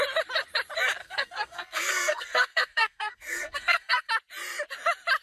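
A person laughing in quick repeated bursts, which cut off abruptly at the end.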